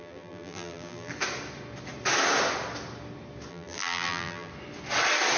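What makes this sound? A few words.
trowel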